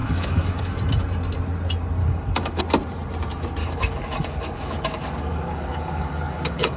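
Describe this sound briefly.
Scattered, irregular metallic clicks and taps of a 13 mm socket on an extension as the strut-brace bolts are run in by hand.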